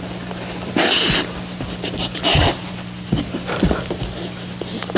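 A dog sniffing quietly at a hand held flat on the floor, nosing for a treat under it: short sniffs, the two clearest about a second and two and a half seconds in, with smaller ones between.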